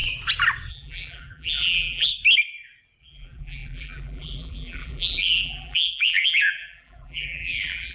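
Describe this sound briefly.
Red-whiskered bulbul singing.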